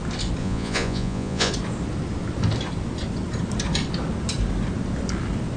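Scattered light clicks and taps at uneven intervals over a low, steady hum.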